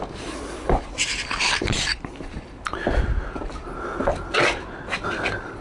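Spray bottle squirting cleaner onto a leather car seat in a few short hissing sprays, with sharp clicks and handling knocks between them.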